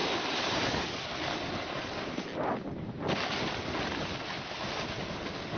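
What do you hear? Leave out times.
Wind buffeting the microphone and a snowboard sliding and scraping over groomed snow while riding downhill.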